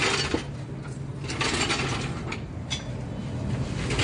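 Metallic clinks and mechanical rattling from a Mitsubishi Strada's rear differential and propeller shaft as the drivetrain is worked by hand to check for play after the differential reset, over a steady low hum.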